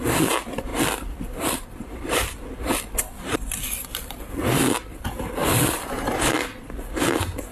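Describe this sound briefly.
Dry, crumbly "buckwheat" ice being bitten and chewed: a dense, irregular run of brittle crunches.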